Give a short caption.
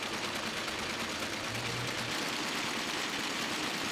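Toko 810 small offset printing press running, a fast, even mechanical clatter as it feeds and prints sheet after sheet.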